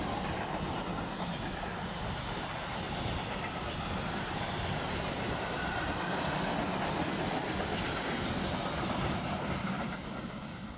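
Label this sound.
freight train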